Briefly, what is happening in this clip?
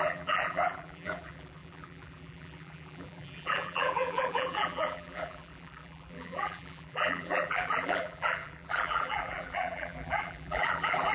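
Two Kombai dogs barking at a gate in rapid strings of barks.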